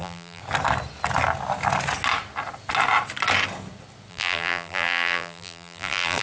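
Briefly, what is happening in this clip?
Ice-cream-stick model bullock cart handled and rolled across a tabletop: light wooden clattering and scraping in irregular bursts.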